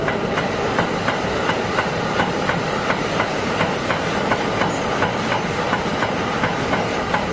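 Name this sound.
freight train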